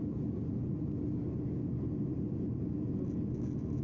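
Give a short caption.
Jet airliner cabin noise heard from a window seat: a steady drone of the engines and the airflow over the fuselage.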